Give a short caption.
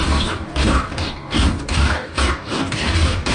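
Cordless drill running a bit through misaligned bolt holes to open them up so the bolts will fit.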